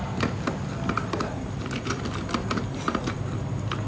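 Irregular light metallic clicks and knocks as the armature of a PS120 starter motor is lowered and pushed into its housing, over a steady low hum.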